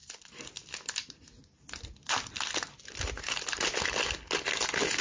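Foil wrapper of a Pokémon Hidden Fates booster pack crinkling as it is torn open: light crackles at first, one sharp rip a little after two seconds in, then steady dense rustling through the last couple of seconds.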